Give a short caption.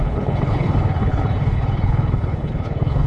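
Motorcycle engine running steadily with road and wind noise while riding.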